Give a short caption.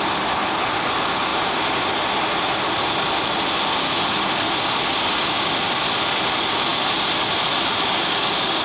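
Diamond DA-42 Twin Star light twin's two propeller engines running steadily, a constant drone with a steady hum.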